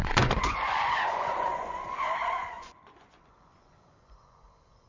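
Car tyres screeching in a hard braking skid, opening with heavy thuds of a collision as the car hits something. The screech cuts off suddenly about two and a half seconds in.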